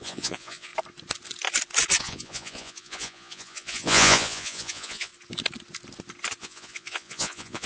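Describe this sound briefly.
Gritty scraping and brushing with many small clicks and taps: hands working rough material at the top of a stone veneer wall.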